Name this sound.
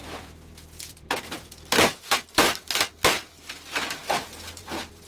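excavator grapple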